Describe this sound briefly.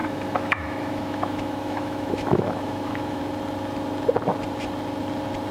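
Steady mechanical hum of brewery equipment, with a few faint clicks.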